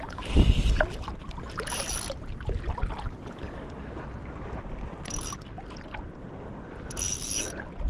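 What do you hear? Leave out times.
A fishing reel's drag paying out line in repeated short bursts, a ringing, ratcheting whine, as a hooked tarpon pulls against it.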